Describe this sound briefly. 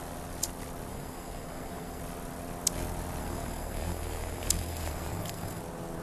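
Steady low rumble of distant traffic with a steady hum above it, and five short, sharp high ticks scattered through.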